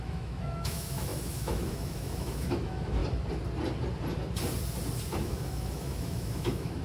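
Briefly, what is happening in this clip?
Hankyu 8300-series commuter train standing at a platform with a steady low rumble from its equipment, while its air-operated doors slide shut amid several bursts of compressed-air hiss.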